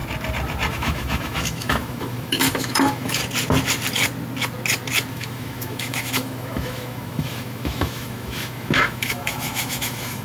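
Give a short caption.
Hands and small tools working on a phone's bare frame: intermittent scraping and rubbing as a toothbrush scrubs old adhesive off, broken by scattered sharp knocks and clicks.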